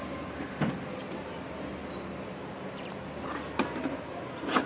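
Three sharp knocks of a red plastic slatted lid bumping against a plastic bucket as it is put on, the last the loudest, over steady background noise.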